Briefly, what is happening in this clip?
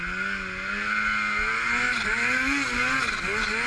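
Snowmobile engine revving up with the pitch wavering as the throttle is worked.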